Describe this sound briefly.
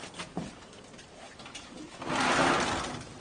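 Raccoons vocalizing with low churring, cooing calls.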